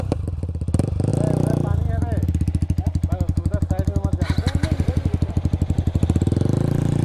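Motorcycle engines idling, with a steady rapid low pulse from the nearest bike.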